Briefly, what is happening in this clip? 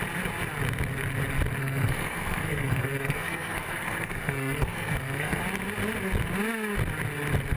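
Engine of an off-road RC buggy, heard from on board, buzzing as it drives with its pitch rising and falling as the throttle is worked.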